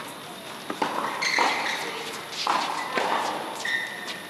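Tennis rally: a ball struck by rackets and bouncing on a hard court, sharp pops about a second apart that echo in a large hall, with sneakers squeaking on the court surface.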